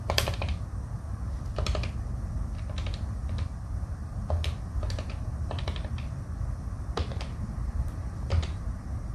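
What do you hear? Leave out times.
Number-pad keys on a Polycom VVX 411 desk phone being pressed one at a time to type a domain name letter by letter: a string of short, irregular plastic clicks, some in quick pairs.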